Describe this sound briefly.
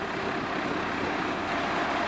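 A motor grader's heavy diesel engine running steadily while it grades gravel.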